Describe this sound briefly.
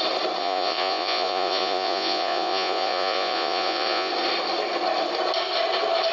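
Breadfruit shredding mill running steadily while pieces of peeled breadfruit are fed in and grated into shreds, with small scraping clicks from the pieces against the cutter.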